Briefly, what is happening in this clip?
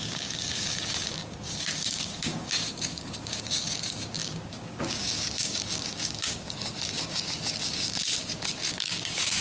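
A small packet of candy sprinkles crinkling and rustling in stretches as it is handled and shaken.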